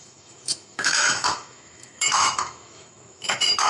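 A small plastic bowl knocks against a plastic mixing bowl three times, about a second apart, as chopped green chillies are tipped out of it into the mixture.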